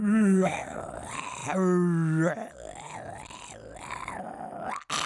Sound effects > Animals
sick dog
dog, monster, sick, angry, animal